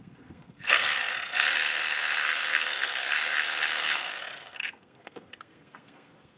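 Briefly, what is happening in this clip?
Cordless electric ratchet spinning out a coil-pack bolt.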